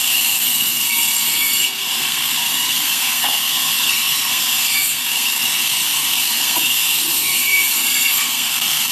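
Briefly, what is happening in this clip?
Vertical band saw ripping rain tree wood: a steady high whine of the blade cutting through the timber, with a few short knocks of wood along the way.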